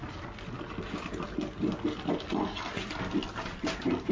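Dogs eating from metal bowls: irregular clinks, knocks and scrapes of the bowls as they lick and chew, with one sharper clink about two and a half seconds in.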